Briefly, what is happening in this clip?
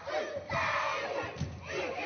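Children's kapa haka group performing a haka: many young voices shouting chanted lines in unison, in phrases broken by brief pauses, with sharp slaps and stamps through them.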